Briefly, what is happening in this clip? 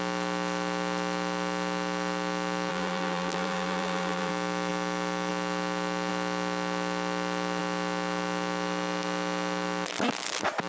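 Steady electrical mains hum: an unchanging buzzing stack of tones with no game sound beneath it. It is the sign of a dropout in the commentary audio feed.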